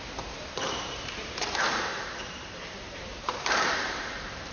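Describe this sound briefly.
Squash rally.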